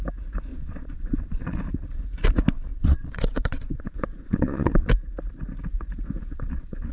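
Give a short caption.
Wind buffeting the camera's microphone as a steady low rumble.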